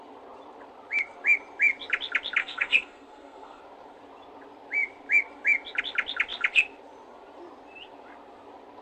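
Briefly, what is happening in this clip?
A songbird singing.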